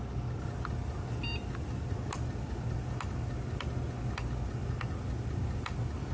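Packard Bell Platinum 1 PC booting: one short beep, then six sharp clicks spaced over about three and a half seconds as the machine looks for a bootable disk, over a steady low hum.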